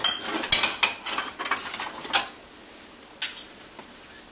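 Metal serving spoon clinking and scraping against a dish and plate as meatballs in sauce are scooped out: a quick run of clinks over the first two and a half seconds, the sharpest about three-quarters of a second in, and one more about three and a half seconds in.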